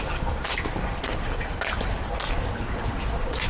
Footsteps in Rain
rain, Weather, footsteps, puddle